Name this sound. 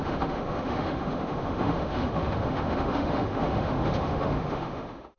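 background noise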